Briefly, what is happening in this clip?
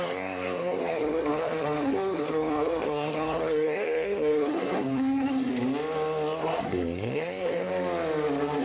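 Sport motorcycle engine held at high revs while the rear tyre spins on the asphalt in a smoking burnout circle.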